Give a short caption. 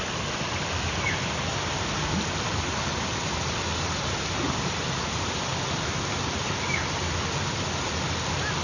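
Creek water rushing over rocks in shallow riffles and small cascades, a steady, even rush.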